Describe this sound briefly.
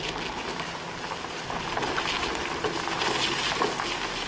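Permobil F3 power wheelchair driving across gravel: tyres crunching and crackling over loose stones, with a steady hum from its electric drive motors, growing louder as it comes closer.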